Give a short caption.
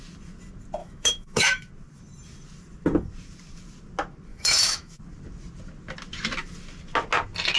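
Metal parts of a 1940 brass carbide miner's lamp clinking and knocking against each other and the wooden table as the lamp is taken apart. Scattered single taps, a few with a brief high ring, and a couple of short scraping rustles.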